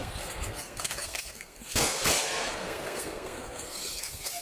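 Gunfire in forest: a shot near the start and a loud one about two seconds in, each followed by a long echoing tail.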